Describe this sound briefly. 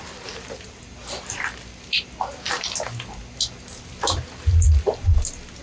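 Gloved hands mixing seasoning-coated chili peppers in a plastic tub: scattered, irregular wet squelches and sticky clicks.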